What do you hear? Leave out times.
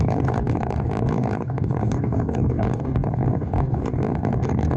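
Car driving on a wet road, heard from inside the cabin: steady engine drone and tyre noise.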